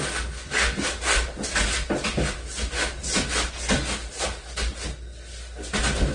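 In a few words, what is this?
hand clapping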